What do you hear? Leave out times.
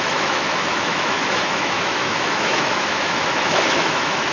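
Steady rush of a flowing shallow river.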